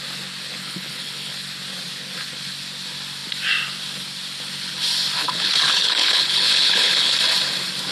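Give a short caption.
Snowboard sliding and carving through powder snow: a hissing scrape that swells and fades with the turns.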